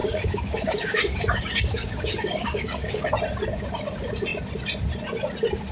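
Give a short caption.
Passenger train running on the rails, heard from inside the carriage: a steady rumble of wheels on the track with scattered rattles and clicks.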